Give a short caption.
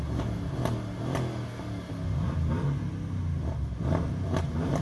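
Mercedes-AMG GLE coupé revving its engine repeatedly at a standstill: a string of throttle blips, each rising and falling in pitch, with sharp exhaust pops and crackles scattered among them.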